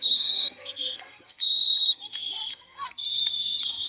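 Shrill sports whistle blown in a series of short blasts, each about half a second, then a longer blast with several tones sounding together near the end. Shouting voices lie underneath.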